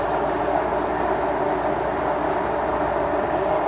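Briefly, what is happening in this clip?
Ride noise inside an MTR M-Train electric multiple unit under way: a steady rumble and roar of wheels on rail.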